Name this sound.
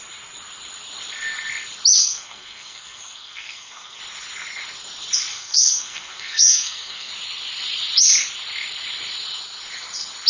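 bird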